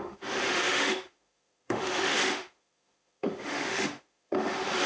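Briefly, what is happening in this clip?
Aluminum fret-leveling beam sanding the frets of a guitar neck.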